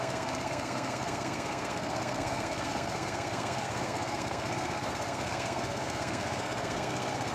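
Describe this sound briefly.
Small farm tractor's engine running steadily under load while driving a tractor-mounted straw pick-up baler, a loud continuous mechanical chugging.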